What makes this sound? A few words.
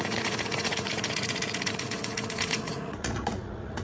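spoon stirring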